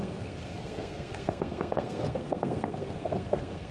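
Aerial fireworks going off in an irregular run of sharp cracks and pops, starting about one and a half seconds in, with a few more near the end.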